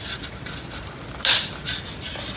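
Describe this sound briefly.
Plastic retaining clips being pressed and snapped onto the back of a forged carbon fiber A-pillar trim piece: a few sharp clicks.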